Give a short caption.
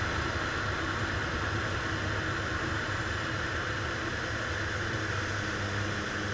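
Turboprop engine and propeller of a PAC Cresco heard from inside the cockpit during a low approach over a grass airstrip: a steady drone and hiss that gradually quietens.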